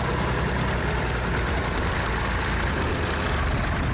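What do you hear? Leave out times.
Several vintage diesel tractors running at low speed as they drive past one after another, a steady, overlapping engine rumble.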